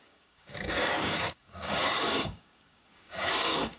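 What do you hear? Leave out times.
Hand gouge cutting into wood, hollowing a bowl.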